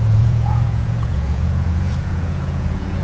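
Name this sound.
vehicle engine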